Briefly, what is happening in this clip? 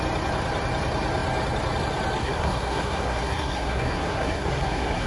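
A truck's diesel engine idling steadily, a constant low drone with a faint steady whine over it.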